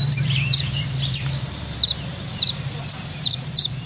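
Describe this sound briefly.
Male Van Hasselt's sunbird (the 'kolibri ninja' of Indonesian bird-keepers) singing: a long run of short, sharp, high chirps mixed with quick twittering notes.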